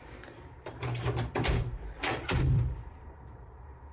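Interior door being handled and pulled shut: a few latch and handle clicks from about a second in, then two heavier thuds, after which it goes quiet.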